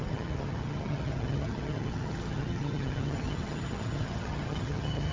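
Class 455 electric multiple unit moving slowly through the station with a steady low hum. A thin high tone comes in about five seconds in.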